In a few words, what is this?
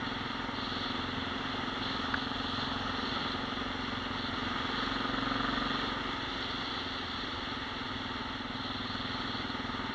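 motorcycle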